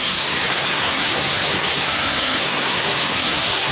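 Soft, steady rustle of Bible pages being turned to a passage, with a few faint ticks.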